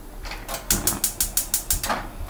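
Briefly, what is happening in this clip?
Gas cooker's spark igniter clicking: a few scattered clicks.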